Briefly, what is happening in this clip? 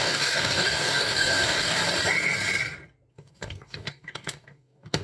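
Electric mini chopper running with half an onion and a garlic clove in it.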